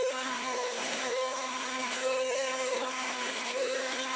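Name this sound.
immersion blender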